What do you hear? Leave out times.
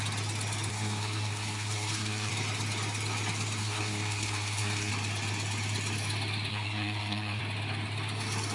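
New Holland 3790 combine harvester running while cutting wheat.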